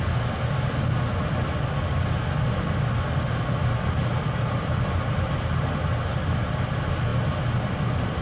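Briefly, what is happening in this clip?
LG system air conditioner's outdoor unit running.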